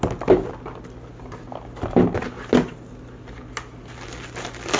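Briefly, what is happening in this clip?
Packaging crinkling and rustling as a parcel of clothes is unpacked.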